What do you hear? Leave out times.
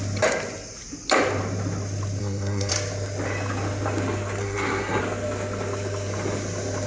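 Electric motor of an automatic rolling shutter humming steadily as it drives the roller chain and sprocket.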